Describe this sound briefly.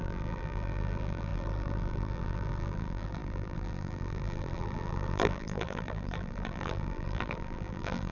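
JCB 3DX backhoe loader's diesel engine running steadily while the backhoe digs.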